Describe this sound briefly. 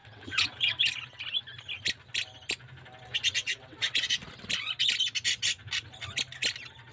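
A flock of budgerigars chattering and squawking, many short calls in quick succession overlapping without pause.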